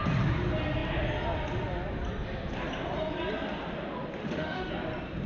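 Echoing sports-hall hubbub of many people talking across badminton courts, broken by scattered sharp clicks of rackets striking shuttlecocks.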